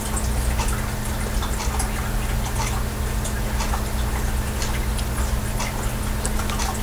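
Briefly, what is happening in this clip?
A steady low hum with faint, scattered ticks and clicks.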